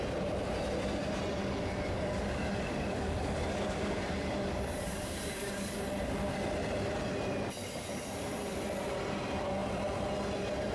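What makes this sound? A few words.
freight train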